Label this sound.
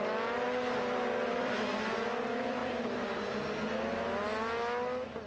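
race car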